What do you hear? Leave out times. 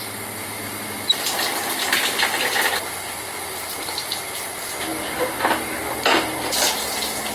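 Water splashing and sloshing as a scooter is washed by hand, in irregular spells. There are a few sharp knocks among the splashes.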